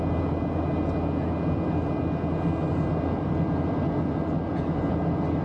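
Steady cabin drone of a Boeing 737's jet engines and rushing air in flight, heard from a window seat over the wing, with a faint steady high whine running through it.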